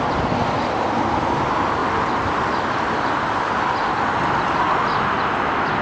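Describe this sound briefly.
Boeing 737-700 jet engines on final approach.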